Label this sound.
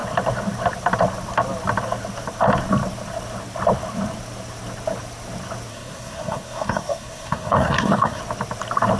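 water lapping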